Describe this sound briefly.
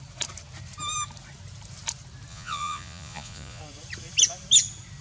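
Newborn macaque crying.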